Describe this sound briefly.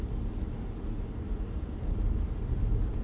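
Steady low rumble of a car driving, heard from inside the cabin.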